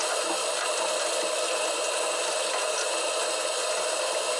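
Kitchen faucet running steadily into a stainless steel sink, an even rush of water, with a couple of faint clicks.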